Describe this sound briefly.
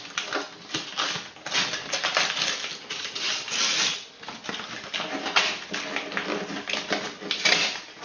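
Packing paper rustling, crinkling and tearing in irregular bursts as it is pulled off an appliance by hand.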